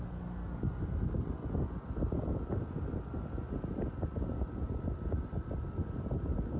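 Air-conditioner condensing unit running: its Copeland scroll compressor and condenser fan, with a faint steady whine, and the fan's discharge air buffeting the microphone in irregular gusts from about a second in.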